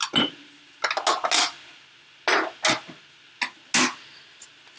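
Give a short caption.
Hard plastic cutting plates and a thin metal die clicking and clacking as a die-cut sandwich is taken out of a small manual die-cutting machine and the parts are set down.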